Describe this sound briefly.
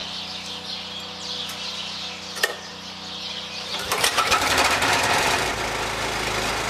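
Small gasoline engine of a Valmetal Supercart feed cart running steadily.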